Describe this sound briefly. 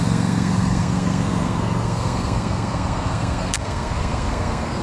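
Baitcasting reel being cranked to bring back a swimbait.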